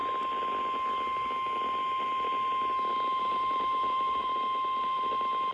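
NOAA Weather Radio warning alarm tone (1050 Hz) from a weather alert clock radio's speaker: one steady, high, loud beep over reception hiss, held for about five and a half seconds and cutting off suddenly near the end. The tone signals that a severe thunderstorm warning message is about to be broadcast.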